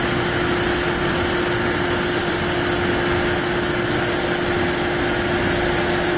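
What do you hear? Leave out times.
CNC router spindle running and cutting black plastic sheet with its dust extraction on: a steady whine with a strong constant tone over a rushing noise.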